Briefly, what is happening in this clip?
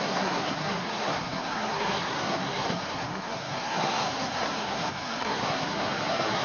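Ocean surf washing in and out, blended with a steady brown-noise hiss. The waves swell and ease.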